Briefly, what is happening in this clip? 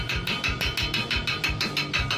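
Chipping hammer tapping quickly on a freshly arc-welded steel motorcycle frame, knocking the slag off the weld bead.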